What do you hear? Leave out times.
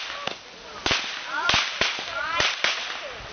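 Fireworks going off.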